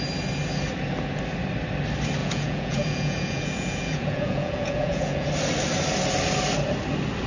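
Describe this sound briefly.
Roland SP-series wide-format inkjet printer running its vertical alignment test print: a steady motor hum, with stretches of hiss as the print head carriage makes its passes.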